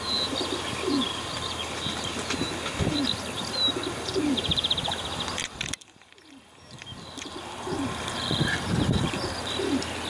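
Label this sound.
pigeon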